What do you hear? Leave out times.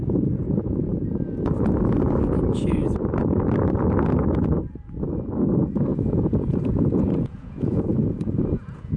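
Indistinct background voices over a continuous low rumbling noise.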